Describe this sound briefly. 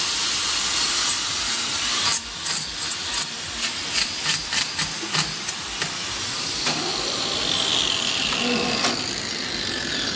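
Work at a hydraulic cattle hoof-trimming chute.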